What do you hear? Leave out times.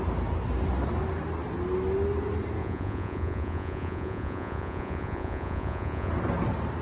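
Street traffic ambience: a steady low rumble of road noise.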